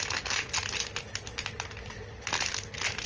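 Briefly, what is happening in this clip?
Plastic candy-packet wrappers crinkling as they are pressed and handled, in several bursts with short quieter pauses between.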